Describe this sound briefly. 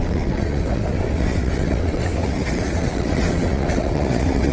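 Diesel freight locomotive horn sounding a chord of several notes, the closing part of a grade-crossing signal.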